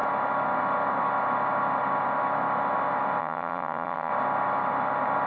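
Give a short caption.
MerCruiser 140 hp 3.0 L inline four-cylinder sterndrive engine running under way, heard from inside the boat's cab.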